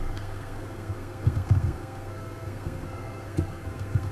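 A few scattered computer keyboard keystrokes: a short cluster about one and a half seconds in and a single key near the end, over a faint steady hum.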